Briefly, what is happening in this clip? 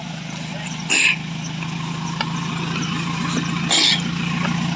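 Off-road Jeep's engine running steadily, growing louder as it is approached.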